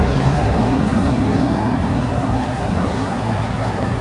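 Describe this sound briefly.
Street traffic noise, dominated by a motor vehicle engine's low drone that slowly fades away.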